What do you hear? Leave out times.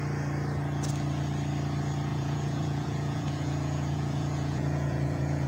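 Steady low hum made of several constant tones.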